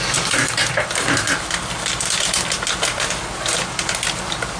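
Quick, irregular taps and clicks of fingers and cardstock as paper pieces are handled and pressed onto a scrapbook page, over a faint low hum.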